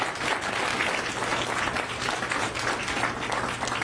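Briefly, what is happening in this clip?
Audience applauding.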